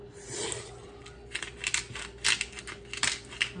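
Disposable black pepper grinder being twisted: a quick run of short grinding strokes, starting about one and a half seconds in.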